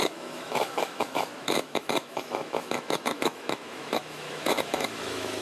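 Crackling clicks and pops from the Polytron GV502I compo's speaker as a probe is touched to the amplifier's input pins, with a low hum swelling in near the end. It is the amplifier answering the touch, a sign that the amplifier stage itself works.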